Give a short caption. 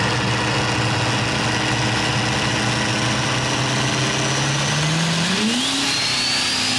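Chevrolet pickup's engine running at steadily held revs at the drag strip's starting line.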